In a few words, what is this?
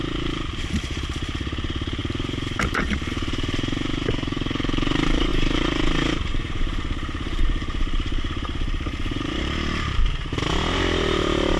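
dirt bike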